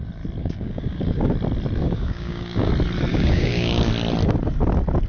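Wind buffeting the microphone, with a motor drone coming in about two and a half seconds in and a whine over it that rises in pitch and stops about two seconds later.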